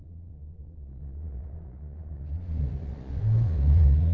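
Low engine rumble of a motor vehicle, swelling as it draws close and loudest near the end.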